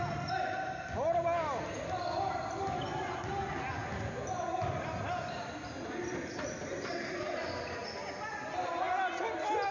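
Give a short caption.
A basketball being dribbled on a hardwood gym floor during a game, with players' footsteps and indistinct shouting voices in a large gym.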